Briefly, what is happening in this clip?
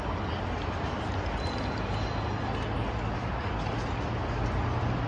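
A cruise boat's engine running steadily, a low drone under an even wash of noise.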